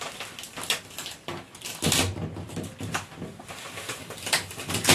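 Thin plastic cups and plastic film handled on a tabletop: scattered light clicks and rustles, with a low hum underneath from about two seconds in.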